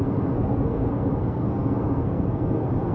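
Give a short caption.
Diesel shunting locomotive's engine idling steadily close by, a constant, even running note with no change in speed.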